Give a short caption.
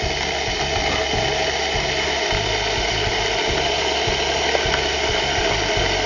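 Stainless-steel electric kettle heating up toward the boil.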